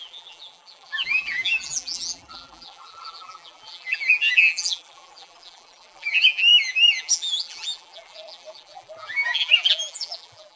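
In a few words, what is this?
bird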